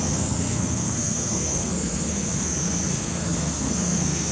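Steady outdoor background rumble with a high buzzing tone that swells and fades about every second and a half.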